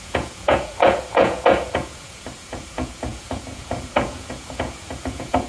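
Fork poking holes in a baked cake, its tines tapping on the bottom of the glass baking dish in a quick series of taps, about three a second. The taps are louder during the first two seconds, then fainter.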